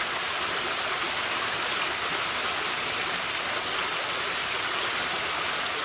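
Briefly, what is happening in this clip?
Small waterfall splashing over rocks into a shallow pool: a steady, continuous rush of falling water.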